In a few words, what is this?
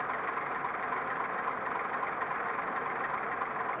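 bus engine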